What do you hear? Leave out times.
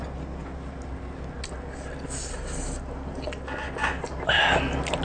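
Chewing and biting into pork siomai dumplings dressed in chili garlic oil.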